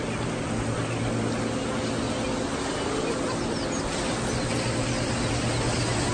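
Steady low drone of a motorboat's outboard engines as the boat runs out to sea, over a constant background hiss.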